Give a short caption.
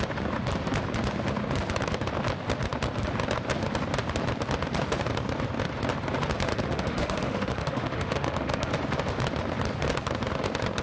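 Aerial firework shells bursting in a loud, rapid barrage of overlapping bangs.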